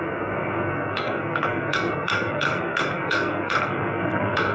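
A small bowl of gram flour (besan) tapped repeatedly against the rim of a plastic bowl to knock the flour out: about ten light ticks, roughly three a second, starting about a second in, over a steady faint hiss.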